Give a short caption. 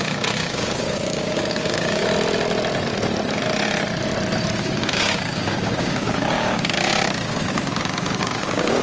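A pack of small-engined scooters and mini bikes running and revving together, with many engine notes rising and falling over one another.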